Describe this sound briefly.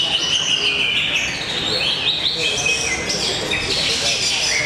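Several caged greater green leafbirds (cocak ijo) singing against one another in a contest: a dense, overlapping, unbroken stream of high chirps, whistles and trills.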